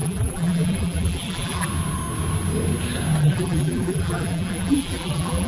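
Steady low rumble of a restaurant dining room's background noise, with faint voices in the distance.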